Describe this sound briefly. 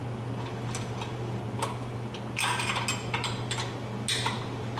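Scattered sharp metallic clicks and clinks of a wrench working the cam bolt on a Kohler single-cylinder engine block, snugging it back up after the cam has been set.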